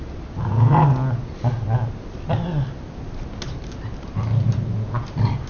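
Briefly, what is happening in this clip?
Puppies growling in play as they wrestle over a cloth toy, in several short bouts of low growling.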